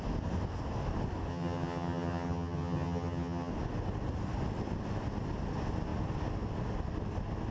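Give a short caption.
Steady wind rush buffeting the microphone of a motorcycle riding at highway speed, with the engine running evenly underneath.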